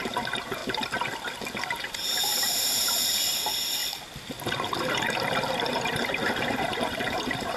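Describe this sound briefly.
Scuba diver breathing through a regulator underwater.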